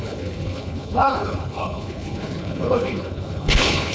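Short, loud shouted calls during a competition bench press, then a loud sharp crack near the end.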